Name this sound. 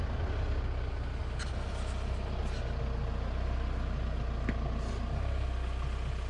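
car engine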